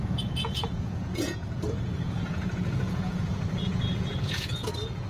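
Steady low rumble of passing road traffic, with scattered sharp clicks and knocks and a few brief high tones.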